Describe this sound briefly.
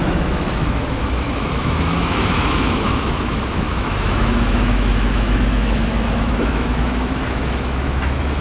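MAN TGX tractor unit's diesel engine running at low speed as the truck creeps forward, a steady low rumble.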